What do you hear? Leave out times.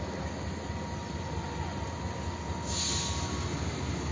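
Diesel locomotive of an approaching passenger train, a steady low engine rumble that slowly grows louder as it nears.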